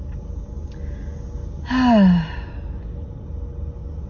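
A woman's sigh: one breathy voiced exhale about two seconds in, falling in pitch, over a steady low hum.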